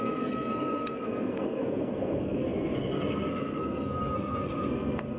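Mine-train roller coaster rolling along its track: a loud, steady rumble with a thin high whine over it that drops out for a moment in the middle, and a few sharp clicks.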